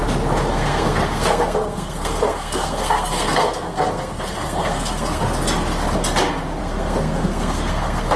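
Fishing boat's Yanmar diesel engine running as a steady low drone, with irregular knocks and clatters throughout.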